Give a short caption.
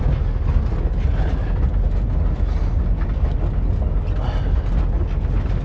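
1958 VW split-window bus crawling slowly over a rocky trail: a low, steady rumble from its air-cooled flat-four engine and drivetrain, with the body and fittings creaking and rattling over the bumps.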